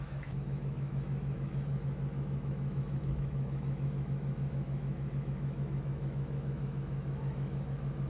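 A steady low mechanical hum with a fast, even pulsing.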